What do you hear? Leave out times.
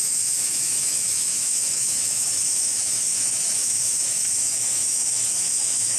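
Dense summer chorus of cicadas (semishigure), a steady high-pitched shrill from overhead with no break. A few faint ticks sound now and then beneath it.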